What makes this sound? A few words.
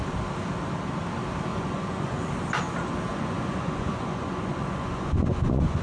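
wind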